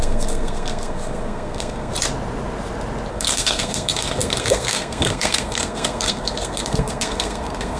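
A low thump at the very start, then, about three seconds in, a run of crackling and clicking from a foil trading-card booster pack being torn open and its cards handled.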